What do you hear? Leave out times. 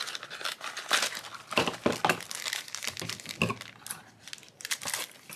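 Crinkling and tearing of packaging.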